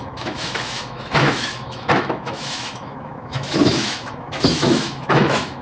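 Trailer floor being swept with a broom: a run of short scraping strokes, irregular, roughly one a second.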